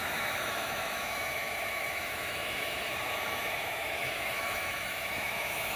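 Handheld heat gun running steadily, blowing hot air onto a freshly glued flexible PVC hot-tub pipe joint to warm the glue.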